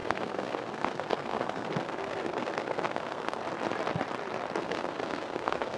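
Steady rain: a continuous hiss with many small, sharp drop hits ticking close to the microphone.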